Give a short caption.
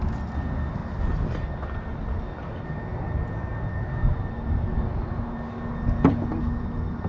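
Claw hammer driving nails into a new pine board on an old plank roof deck.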